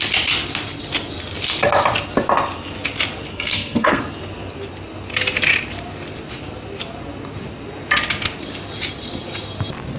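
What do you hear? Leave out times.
A knife cutting small pieces off a raw green mango held in the hand, the pieces dropping onto a steel plate. The sound is a run of irregular clicks, chops and short clinks, sometimes in quick clusters.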